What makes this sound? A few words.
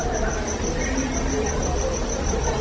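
cricket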